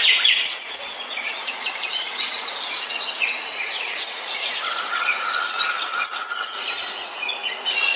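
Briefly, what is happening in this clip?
High-pitched animal chirping and squeaking, in rapid trills that come and go, with a few short higher-pitched calls in between.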